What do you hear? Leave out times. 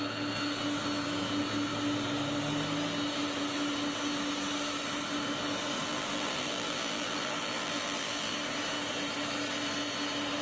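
Engines of a wide-body jet airliner running at taxi power as it rolls past: a steady rush with a constant whine.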